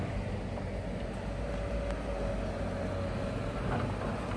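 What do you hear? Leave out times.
Diesel dump truck engines running.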